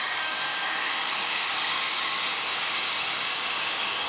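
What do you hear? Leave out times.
Ozito handheld electric heat gun running steadily, its fan blowing hot air. It is shrinking heat-shrink tubing over a soldered wire joint on a solar panel cable.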